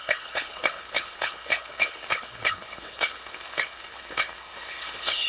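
Killer whale sounds: a steady train of clicks, about three or four a second, with a short call with several stacked tones near the end.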